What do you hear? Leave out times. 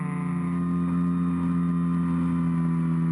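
Turnigy L3010B-1300 brushless outrunner motor turning an APC 10x6 propeller, heard from a camera on the foam flying wing: a loud steady whine that winds down, falling in pitch, as the throttle is cut for landing.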